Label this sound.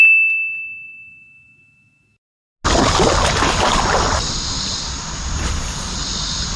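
ding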